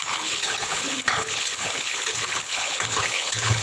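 Chopped eel sizzling as it is stir-fried in a metal pot, with a spatula scraping and knocking against the pot as the pieces are tossed, just after sugar, MSG and seasoning powder have gone in.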